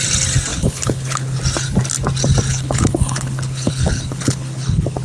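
Spinning reel being cranked during a twitching retrieve of a wobbler lure: a steady low whir with scattered irregular clicks and knocks from the rod and reel.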